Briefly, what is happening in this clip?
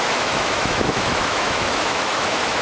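Whitewater river rapids rushing over rocks below a waterfall: a loud, steady, unbroken rush of water.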